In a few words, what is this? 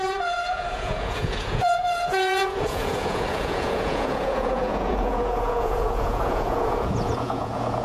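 train horn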